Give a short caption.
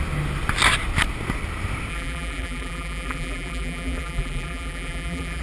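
Baby stroller rolling along a city sidewalk against a steady hum of street noise, with scattered clicks and rattles.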